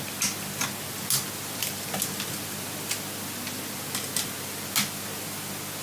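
Lego minifigures and plastic bricks clicking and tapping as they are pressed into a brick-built model by hand: about nine sharp, irregular clicks, the loudest about a second in.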